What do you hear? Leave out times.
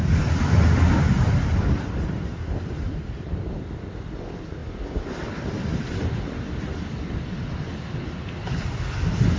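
Ocean surf breaking over rocks on the shore.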